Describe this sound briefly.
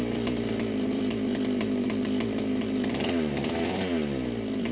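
1961 Fox Kart's McCulloch MC-91 two-stroke single-cylinder engine running on its first start in about 40 years, its pitch repeatedly dropping and rising as the throttle is worked.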